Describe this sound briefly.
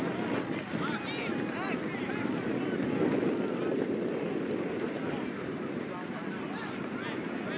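Wind noise on the microphone over an open soccer field.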